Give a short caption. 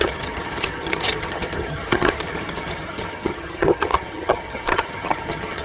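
Light handling sounds on a tabletop.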